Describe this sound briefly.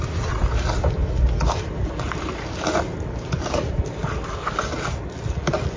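A fork stirring thick, lumpy cornbread batter in a glass mixing bowl: soft wet squishing with irregular light clicks and scrapes of the fork against the glass.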